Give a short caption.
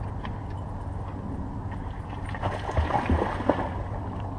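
Footfalls and water splashing as a chocolate Labrador runs down a boat ramp and wades into the river, over a low rumble.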